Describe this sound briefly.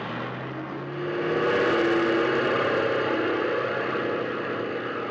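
Electric motor and propeller of a Dynam Focke-Wulf RC plane spinning up for a takeoff run.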